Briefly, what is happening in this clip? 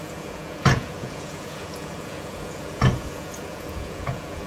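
Pancake batter sizzling in hot oil in a frying pan on a gas hob, over a steady hum.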